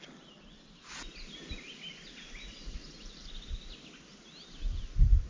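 Small birds chirping and twittering in a run of short high calls, over a faint outdoor background. A sharp click comes about a second in, and a low thump near the end.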